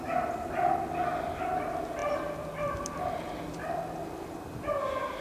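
Beagles baying, a run of overlapping pitched calls with hardly a break.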